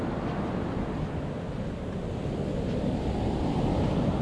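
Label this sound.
sea waves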